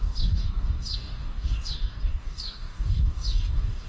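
A small songbird calling over and over, short falling chirps about two a second, over a low uneven rumble.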